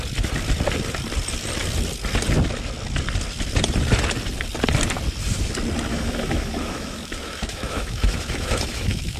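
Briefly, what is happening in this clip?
Mountain bike descending a rough dirt and root trail: tyres rolling over the ground, with the chain and frame rattling and frequent knocks as it hits bumps.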